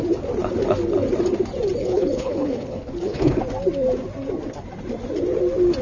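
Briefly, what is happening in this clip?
A flock of feral rock pigeons cooing, many calls overlapping without a break, with a few short sharp clicks among them.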